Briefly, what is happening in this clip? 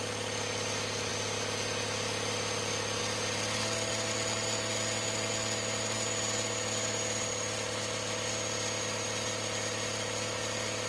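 Cummins diesel engine on a test run. It builds up.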